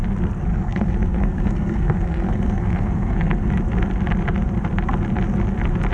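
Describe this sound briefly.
Snowstorm wind buffeting the camera microphone while cycling: a loud, steady low rumble.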